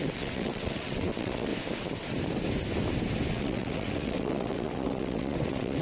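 Wind buffeting the microphone over the wash of small surf breaking on a sandy beach, growing a little stronger about two seconds in.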